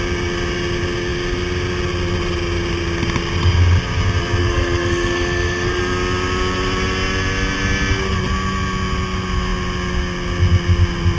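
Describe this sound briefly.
Motorcycle engine running at road speed, its pitch rising and falling several times with the throttle, over wind rumble on the microphone.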